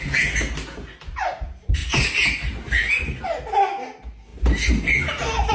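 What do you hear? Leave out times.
A toddler laughing and squealing in short bursts, with low thuds underneath.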